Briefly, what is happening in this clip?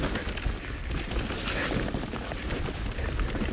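Mountain bike riding fast down a dirt singletrack: tyres running over soil and roots, with rattles and knocks from the bike over bumps, and wind rumbling on the microphone. The noise swells and eases as the trail changes.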